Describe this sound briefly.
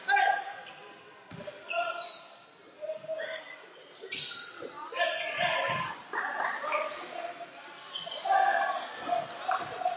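A basketball bouncing on a wooden sports-hall court during live play, with scattered knocks and players' voices calling out, all echoing in the large hall.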